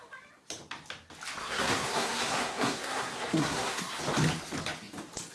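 Water splashing and sloshing in a bathtub as a pet is held in the bath water, starting about half a second in.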